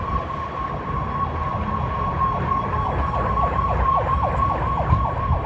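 Emergency vehicle siren sounding a steady high tone, joined from about two and a half seconds in by quick falling whoops, about four a second, over a low rumble of engine and road noise.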